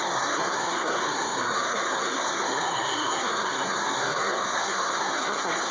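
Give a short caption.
Small waterfall pouring steadily into a koi pond, an even rushing splash with no breaks.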